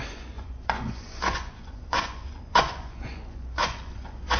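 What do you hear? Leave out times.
Chef's knife chopping fresh herbs on a cutting board.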